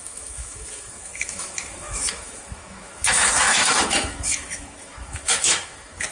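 Automatic taping machine for USB charger shells running through its cycle: light mechanical clicks, a loud harsh rush of noise lasting about a second a little over three seconds in, and a shorter one about two seconds later.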